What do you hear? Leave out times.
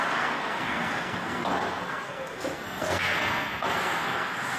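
Ice hockey play on a rink: a steady hiss of skating and rink noise, with about five sharp bangs of the puck and players hitting the boards.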